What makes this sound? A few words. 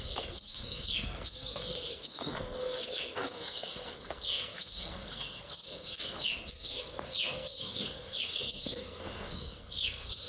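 bird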